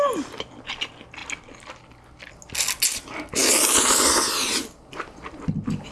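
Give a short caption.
Close-miked eating sounds of a person eating spicy noodles.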